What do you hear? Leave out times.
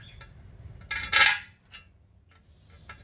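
Short steel rod pieces clinking against a rusty square steel tube as they are fitted into its drilled holes.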